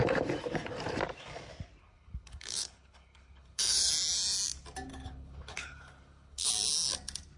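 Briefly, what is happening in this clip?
Plastic zip ties being pulled tight through their ratchet locks.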